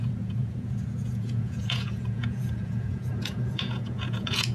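Hard plastic parts of a Daisy Powerline 880 BB gun clicking and scraping as the replacement bolt and handle are worked into the receiver half: two sharp clicks about two and four seconds in, then a short run of scraping clicks near the end, over a steady low hum.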